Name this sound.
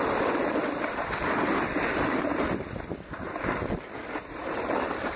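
snow sliding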